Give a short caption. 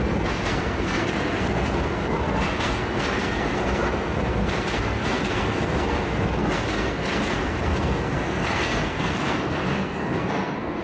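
A New York City Subway R46 train runs past and away into the tunnel, with a steady rumble and repeated clacks of its wheels.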